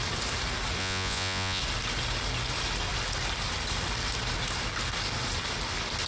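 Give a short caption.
Steady rain falling on wet pavement, with scattered sharper drops ticking close by.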